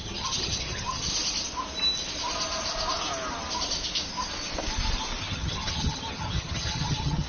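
Rural yard ambience: a short chirp repeating about twice a second, over a steady high insect-like hiss, with a brief wavering animal call about two seconds in. Low thumps and rumbling, the loudest sounds here, come in the second half.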